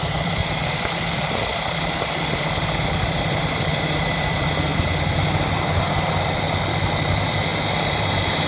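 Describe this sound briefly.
Blade 500 3D electric RC helicopter spooling up on the ground.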